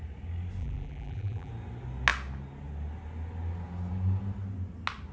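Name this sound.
chess piece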